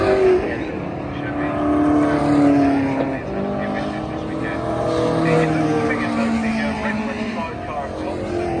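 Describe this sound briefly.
V8-engined race cars passing one after another through a corner, each engine note rising and falling as the car goes by.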